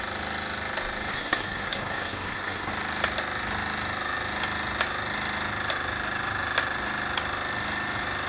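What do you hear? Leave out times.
Mamod model workshop running: steel lineshafts, pulleys and spring belts turning, driven by a Mamod live-steam engine. A steady whirring rattle.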